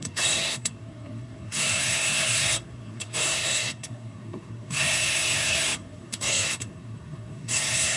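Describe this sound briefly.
Ryobi cordless drill boring pilot holes into PVC pipe in about a dozen short trigger pulls, each a steady whine that sags as the trigger is released; the whine is higher-pitched in the later pulls. Rustling handling noise comes before the first pull.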